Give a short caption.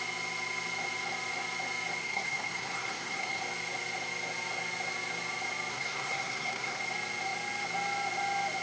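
Sherline CNC mill machining a Delrin rod on its rotary axis: the spindle drives a small end mill through the plastic while the axis motors run.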